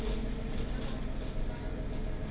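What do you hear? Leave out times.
Mercedes-Benz Citaro facelift city bus under way: a steady engine and running rumble with a few light clicks.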